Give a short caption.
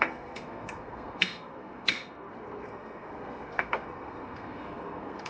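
Hand socket ratchet clicking in short runs, with an occasional sharper single click, as the camshaft bearing cover bolts on a Honda VFR800 VTEC cylinder head are loosened a little at a time.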